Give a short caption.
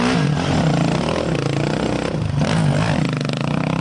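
Kawasaki dirt bike engine held at low, steady revs while the bike is worked slowly over a row of half-buried tyres.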